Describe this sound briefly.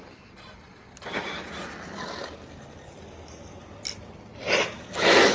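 Team Corally Kagama electric RC monster truck driving on asphalt on a 4S battery.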